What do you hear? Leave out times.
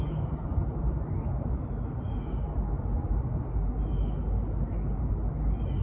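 Wild birds calling outdoors: many short chirps and a few quick trilled runs of notes, scattered throughout, over a steady low background rumble.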